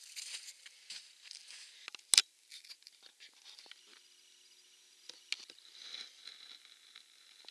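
Rustling, crinkling handling noise as the camcorder is picked up and turned, with scattered small clicks and one loud sharp knock about two seconds in.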